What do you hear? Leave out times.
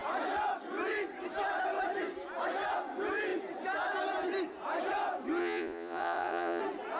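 A large crowd of worshippers chanting loudly together in unison, many voices massed into one continuous, pulsing chant.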